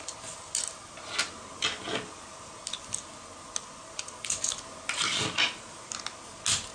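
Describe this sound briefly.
K'nex plastic rods and connectors clicking as they are handled and snapped together: irregular sharp clicks, a few louder snaps among them.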